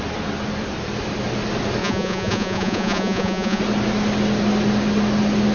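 SmartShop I CNC router running: a steady hum with a constant tone over an even rushing machine noise.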